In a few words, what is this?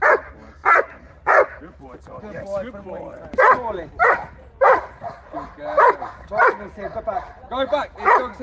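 dog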